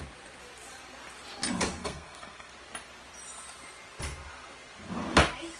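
Cabinet drawer being handled and pushed shut: a short rumble about two seconds in, a thump a little past four seconds, and a sharp knock near the end, the loudest.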